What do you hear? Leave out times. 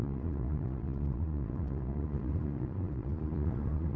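Steady low rumble of tyre and engine noise inside a car's cabin while driving along a highway.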